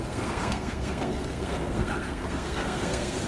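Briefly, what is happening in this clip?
Covered hopper cars rolling slowly past on the track as a cut of cars is shoved, a steady rumble of the wheels and trucks on the rails.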